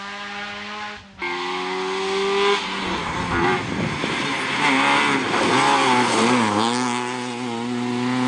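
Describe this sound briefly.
Opel Astra rally car's engine revving hard, its pitch rising and falling through gear changes.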